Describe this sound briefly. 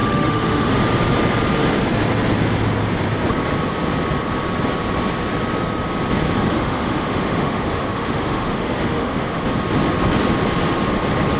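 Yamaha FZ-09's inline three-cylinder engine running at a steady freeway cruise, mixed with wind and road noise, with a faint high whine held through most of it.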